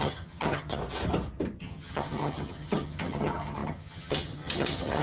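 Irregular knocks, clicks and scraping of a rear wing being pushed and worked against a car's trunk lid, its mounting studs catching on holes that are too small for them.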